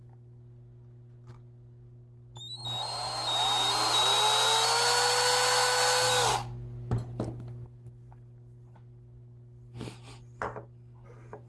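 A small electric motor, like that of a power tool, runs for about four seconds, its pitch rising as it spins up and then holding before it cuts off suddenly. Scattered light clicks and knocks of handling follow, one sharp knock among them.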